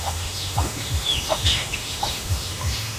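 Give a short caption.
Chickens clucking in short, scattered calls mixed with small birds chirping.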